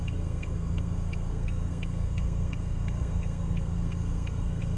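A car idling with a steady low rumble, and an indicator flasher clicking evenly about three times a second.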